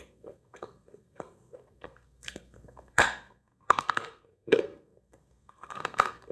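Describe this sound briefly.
Close-miked biting and chewing of a white lump of edible chalk: irregular dry crunches and snaps, with quieter chewing between bites.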